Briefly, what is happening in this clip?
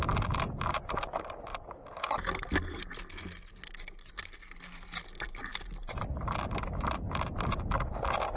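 Hurried footsteps over sand and through dry brush, with twigs rustling and gear rattling. A heavy rumble comes and goes as the movement jolts the body-worn camera.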